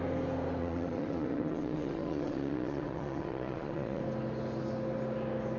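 Organ playing slow, sustained chords, each held for a second or more before moving to the next.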